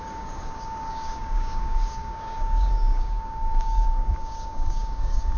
Perugia, Italy - feedback of the doorbell of don bosco hospital
feedback of a doorbel, traffic
23 May 2014